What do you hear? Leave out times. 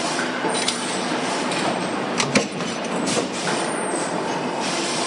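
Automatic steel sheet part feeder and punch press running in a cycle.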